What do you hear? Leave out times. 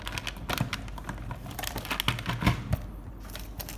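Clear plastic packaging of a marker set crinkling and rustling as it is handled, in several bursts with quieter gaps between.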